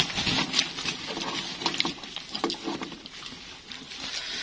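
Fingers mixing and squeezing cooked rice with sambal and vegetables, eaten by hand: soft, wet squishing with many small, irregular sticky clicks.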